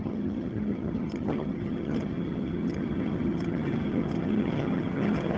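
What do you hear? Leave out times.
Freight-style works train led by a Polish EU07 electric locomotive.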